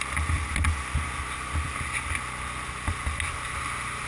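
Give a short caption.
Motorcycle engine running under way with wind noise on the microphone.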